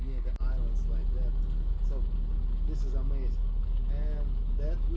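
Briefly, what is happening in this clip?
Steady low drone of a boat's engine under way, with people's voices talking over it at intervals.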